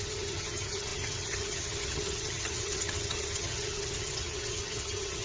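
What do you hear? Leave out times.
Onions and green peppers sizzling steadily in hot vegetable oil in a pan.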